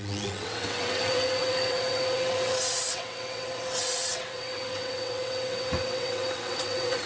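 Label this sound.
router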